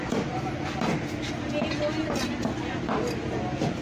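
A large knife chopping through fish onto a wooden chopping block: a series of sharp knocks, roughly two a second, the first the loudest.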